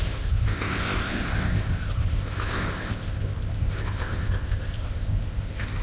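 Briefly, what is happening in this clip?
Wind buffeting the microphone over the wash of waves.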